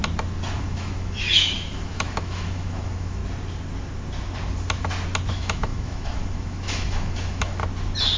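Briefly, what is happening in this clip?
Scattered computer mouse clicks over a steady low hum.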